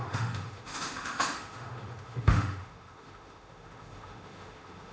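Kitchen handling noises: a few rustles and utensil clatters, with a sharp knock about two and a half seconds in, then a steady faint hiss from the wok of sauce simmering on the gas burner.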